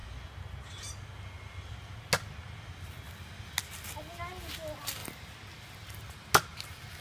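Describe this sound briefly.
Toy foam-dart blaster shots.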